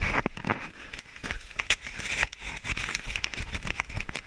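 Snowboard sliding and scraping over packed snow: an uneven run of crackles and sharp scratches, with rumble from wind on the microphone.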